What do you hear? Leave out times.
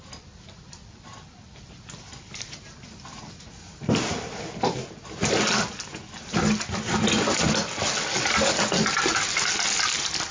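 Plastic packaging bags and cardboard rustling and crinkling as parts are pulled from a box, with sharp clicks and knocks of small hard parts in them.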